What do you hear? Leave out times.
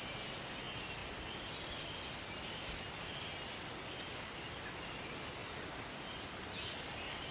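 A steady high insect drone with scattered bird chirps over outdoor background noise.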